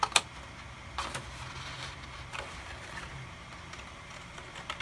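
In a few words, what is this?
scissors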